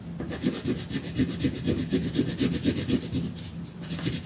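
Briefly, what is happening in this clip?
Coloured pencil shading on paper in quick back-and-forth strokes, soft and scratchy. The strokes come in three spells with short pauses between them.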